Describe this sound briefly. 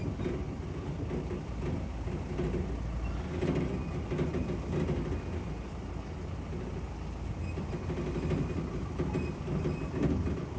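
Vehicle heard from inside the cabin while driving slowly over a rough, muddy dirt track: a steady engine and road rumble with scattered knocks and rattles as it rides over bumps.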